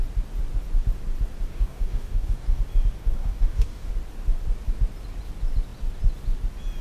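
Uneven low rumble of wind buffeting the camera microphone, with a few faint high bird chirps and one sharp click about halfway through.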